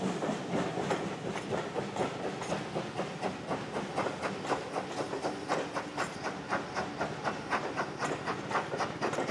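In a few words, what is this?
steam train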